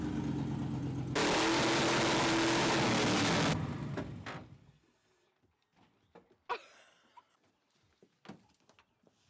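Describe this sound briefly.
1999 Ford F-150's engine revved hard and held at high revs, very loud.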